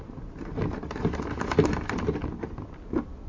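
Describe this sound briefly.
Small metal standoff pillars being screwed by hand into a CPU cooler backplate through a motherboard: faint scattered clicks and taps.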